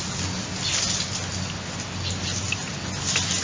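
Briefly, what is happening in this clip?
Leaves and twigs rustling and snapping in scattered light crackles as plants are picked and gathered by hand in dense undergrowth.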